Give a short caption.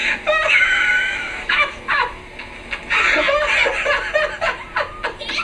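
Two young children laughing, giggling and squealing in short, repeated high-pitched bursts.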